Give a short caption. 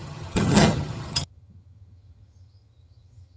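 A steady hum from an electric cooktop heating a stainless-steel pot of bean sprouts.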